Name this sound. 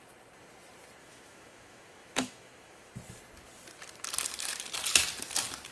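card pack wrapper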